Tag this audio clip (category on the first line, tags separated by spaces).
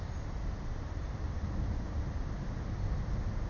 Soundscapes > Nature
phenological-recording natural-soundscape nature raspberry-pi soundscape